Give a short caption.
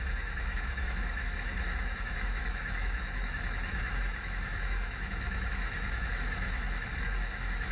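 Sport bike engines, the onboard Suzuki GSX-R's among them, running steadily.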